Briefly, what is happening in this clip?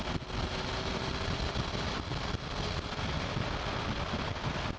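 TCB Rabtech 500 Turbo vehicle driving at a steady speed: engine and road noise mixed with heavy wind on a hood-mounted microphone, with no clear change in pitch or level.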